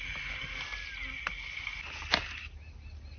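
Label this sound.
insect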